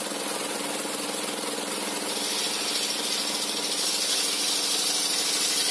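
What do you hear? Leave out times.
Large circular saw blade of a homemade sawmill table spinning with a steady drone, ripping timber into beams.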